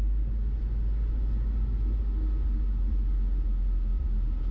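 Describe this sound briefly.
1970 Chevy C10 pickup driving, heard from inside the cab.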